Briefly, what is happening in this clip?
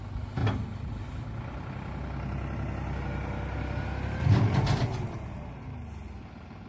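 Farm tractor's diesel engine working under load as its Oğuzyiğit KT-4000 front loader bucket digs into soil and tree roots.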